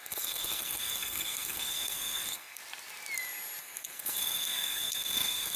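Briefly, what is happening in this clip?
MIG welder laying short welds on a car's new replacement rear body panel.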